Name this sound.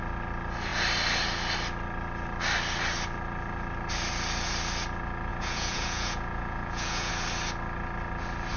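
airbrush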